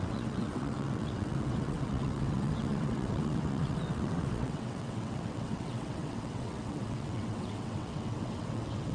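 Steady outdoor background noise: a low rumble under a hiss, with faint, short, high chirps dotted through it.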